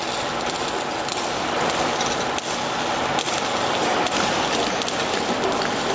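Steady hiss of workshop noise with scattered light metallic clicks as a sheet-steel cover plate is handled against a steel lift column.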